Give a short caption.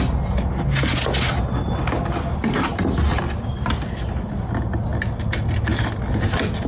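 Folded paper plates being handled and fitted together: irregular rustling and crinkling of the stiff paper, with short sharp clicks and taps.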